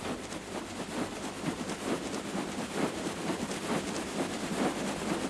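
Dense, soft crackling and pattering noise that slowly grows louder, opening a film-score track before the voice comes in.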